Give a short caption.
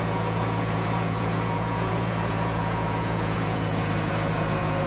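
Lawn mower engine running steadily.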